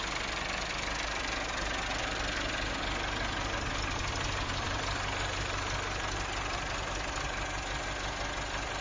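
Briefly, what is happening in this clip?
Farm tractor's diesel engine running steadily.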